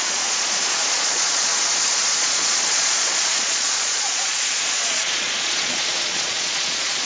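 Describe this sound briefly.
Anar (flowerpot fountain firework) burning: a loud, continuous rushing hiss of spraying sparks.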